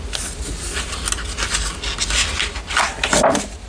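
Sheets of scrapbook paper being handled and turned over on a stack: a series of short paper rustles and slides, the loudest near the end.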